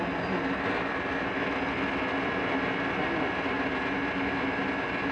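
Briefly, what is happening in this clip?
Steady mechanical drone with level hum tones and a hiss, unbroken throughout.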